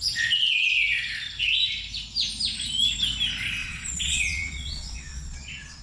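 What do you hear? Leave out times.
Domestic canary singing.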